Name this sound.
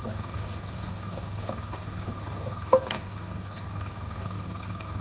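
frying pan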